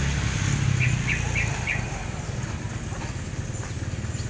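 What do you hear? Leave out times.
Steady low outdoor rumble.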